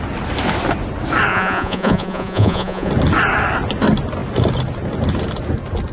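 Water slapping against the wooden hull of a sailing felucca: three soft rushes about two seconds apart, each followed by a few light knocks, fading out near the end.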